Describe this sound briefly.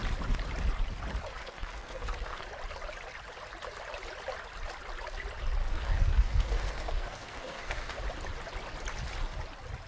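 A small stream splashing and gurgling steadily over stones, with a few short low rumbles mixed in.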